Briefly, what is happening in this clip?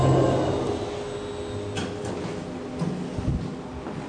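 Schindler Eurolift elevator car doors sliding open on arrival: a sharp click.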